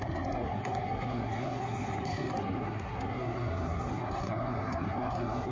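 A spinning reel being cranked, its gears whirring steadily as line is wound in, over a steady low mechanical hum.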